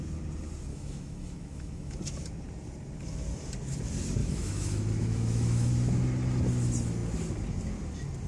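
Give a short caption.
Car engine running.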